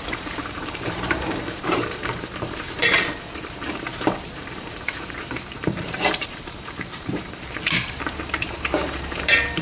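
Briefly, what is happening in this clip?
Tongs clicking and knocking against a large cooking pot as lamb shanks are turned over one at a time.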